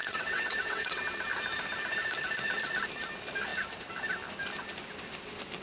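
Hands mixing diced hash-brown potatoes with egg in a stainless steel bowl: scattered light clicks and taps of the potatoes and fingers against the bowl.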